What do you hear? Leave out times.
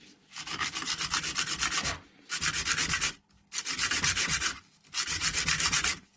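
Workshop power tools cutting and drilling a pen blank.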